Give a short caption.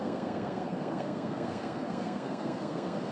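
Steam hissing steadily from a volcanic fumarole, an even, unbroken rush of noise.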